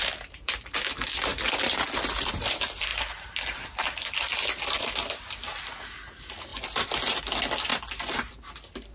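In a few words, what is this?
wrapper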